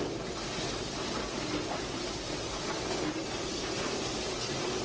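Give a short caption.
Vulcan steam locomotive running, heard from the cab: a steady rumble of the engine and wheels on the rails.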